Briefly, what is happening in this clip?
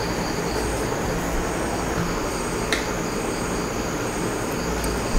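Insects chirping steadily in a high, evenly pulsing drone.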